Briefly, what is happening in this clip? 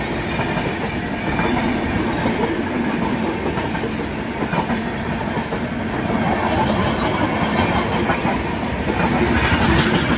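Passenger express coaches rolling past, wheels clattering rhythmically over rail joints.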